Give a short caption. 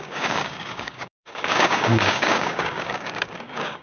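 Dry dead leaves and twigs rustling and crackling as a hand rakes through forest leaf litter to uncover and pick mushrooms.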